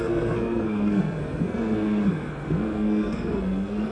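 Jet ski engine revving, its pitch repeatedly dropping and climbing back about once a second as the throttle comes off and on.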